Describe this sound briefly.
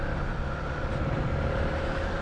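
A 250 cc single-cylinder trail motorcycle running under way on a dirt road.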